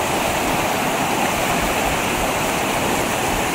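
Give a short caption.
Steady rushing of flowing water, as of a mountain stream.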